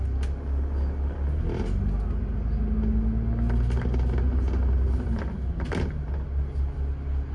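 Dennis Trident 2 double-decker bus's diesel engine heard from on board, a steady low rumble that picks up about one and a half seconds in as the bus pulls away from a stop, its note rising for a few seconds. A few short knocks and rattles from the bus come through along the way.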